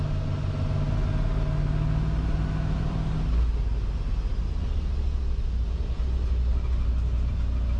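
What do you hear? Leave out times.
Land Rover Defender 110's V8 engine heard from inside the cab while driving, a loud, steady drone.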